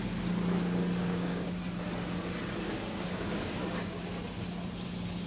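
Automatic car wash machinery running, heard from inside the vehicle's cabin: a steady motor hum over the hiss of water spraying and a cloth brush washing against the body.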